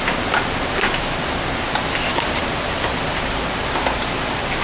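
A few small, sharp clicks and taps of hard plastic as the black housing of a sewing-machine foot controller is handled and the cord's strain relief is worked into it; the loudest click comes about a second in.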